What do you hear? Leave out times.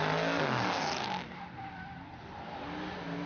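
BMW M2 drift car's engine revving hard, its pitch rising and falling again and again, with tyres squealing and hissing as the rear wheels spin through smoky slides.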